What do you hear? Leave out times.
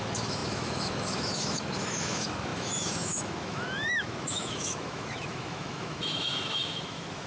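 Baby macaque crying in short, high, arched squeaks now and then, over a steady outdoor hum.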